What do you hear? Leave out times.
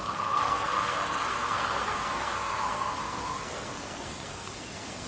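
A woman's long, soft exhalations through the mouth, breathing out on the effort of each leg lift.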